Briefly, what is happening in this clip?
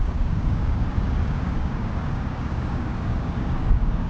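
Wind buffeting an outdoor microphone: a steady, fluctuating rumble with a lighter hiss above it and no clear tones.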